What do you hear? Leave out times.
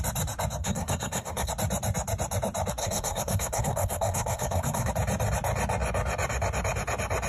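Coloured pencil shading back and forth on lined notebook paper.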